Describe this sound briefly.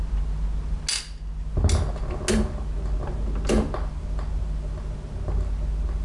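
Garrard autochange record deck of a Decca Deccalian stereogram cycling to play a record.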